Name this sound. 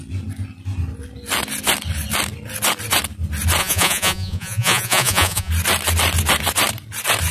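ferro rod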